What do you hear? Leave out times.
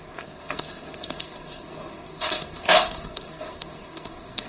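A few faint metal clicks and taps as a small metal tool works the gold-tone metal clasp on a leather bag strap.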